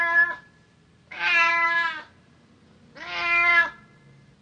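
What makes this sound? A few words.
cat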